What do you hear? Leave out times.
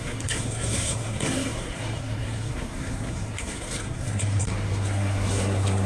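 Close-up wet eating sounds: chewing and mouth smacks with a few sharp clicks, as fingers squish rice and pork curry together.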